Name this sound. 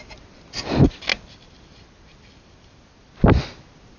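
camera trap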